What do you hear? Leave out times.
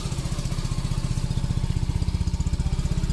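Yamaha FZS V3 BS6's 149 cc single-cylinder air-cooled engine idling, heard close to its short, stubby exhaust as a steady, even, rapid pulsing.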